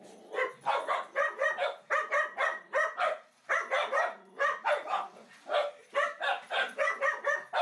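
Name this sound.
dog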